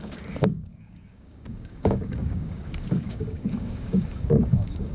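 Wind buffeting the microphone and water slapping against a plastic kayak hull, with a sharp knock about half a second in and several smaller knocks and splashes in the second half.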